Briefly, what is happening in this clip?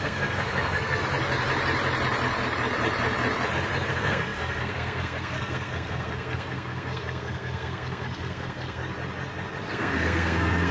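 7.3L V8 diesel engine of a 1997 Ford F350 running at a steady idle.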